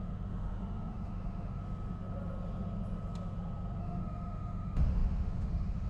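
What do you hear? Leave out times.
Steady low rumble of an underground parking garage.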